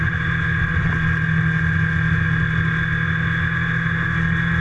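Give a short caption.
Motorcycle engine running steadily at cruising speed, heard from a camera mounted on the bike, with wind and road noise.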